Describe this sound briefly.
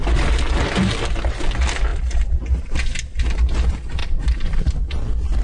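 Plastic shopping bag rustling and crinkling in irregular bouts as food packets and a jar are pulled out of it.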